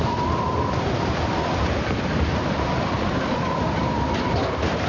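Loud, steady rushing noise with a faint, wavering whistle-like tone above it.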